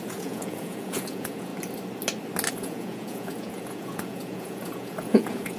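Close-up chewing of a bean and cheese burrito: soft, wet mouth sounds with scattered short smacks and clicks.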